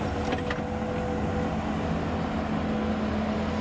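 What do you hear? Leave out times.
Komatsu PC210 excavator working as it digs with a screening bucket: a steady diesel engine hum.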